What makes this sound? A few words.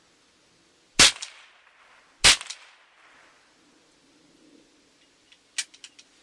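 rifle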